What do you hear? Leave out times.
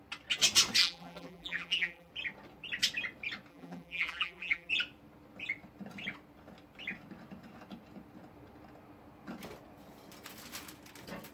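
Pet budgerigars chirping and chattering in quick short bursts.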